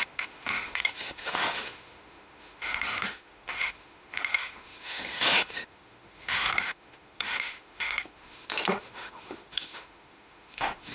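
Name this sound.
hand saw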